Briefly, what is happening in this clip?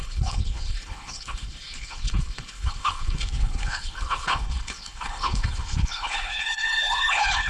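Chickens clucking.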